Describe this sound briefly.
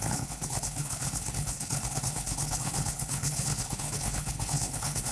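Ford GT40's V8 engine running at idle with a steady, even exhaust beat.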